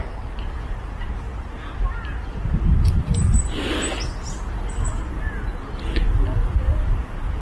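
Birds calling outdoors, with a louder noisy call about halfway through and a few short high chirps. A low rumble comes and goes underneath.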